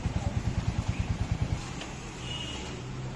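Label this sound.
motorcycle engine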